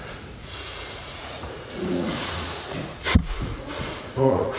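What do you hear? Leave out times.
A strongman breathing hard in sharp, repeated breaths as he braces over a 300 kg axle-bar deadlift and starts the pull.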